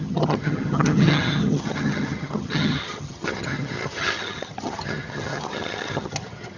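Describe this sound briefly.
Footsteps on loose rock and dry grass, a person walking steadily uphill over stony ground.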